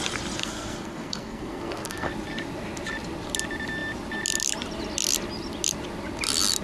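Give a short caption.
Fishing reel being wound on a feeder rod, its gearing running with a steady mechanical whirr.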